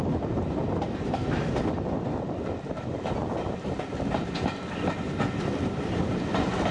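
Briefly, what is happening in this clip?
Passenger carriage of a steam-hauled heritage train running along the line, with a continuous rumble and wheels clicking over the rail joints, heard from an open carriage window.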